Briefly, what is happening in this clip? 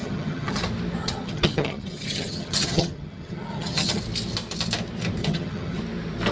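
Fiberglass cloth being cut and handled: irregular short, sharp snips and rustles, with a steady low hum underneath.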